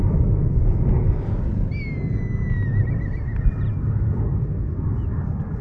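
A drawn-out high animal call about one and a half seconds in, falling slightly and ending in a quavering trill, over a steady low rumble.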